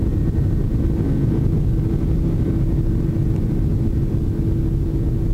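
Jet airliner's turbofan engines and cabin noise heard from inside the cabin while the plane rolls along the ground: a steady low rumble with a steady hum.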